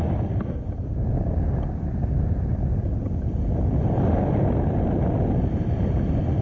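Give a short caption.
Wind rushing over the microphone of a camera held out from a tandem paraglider in flight, a steady low rumble with small surges.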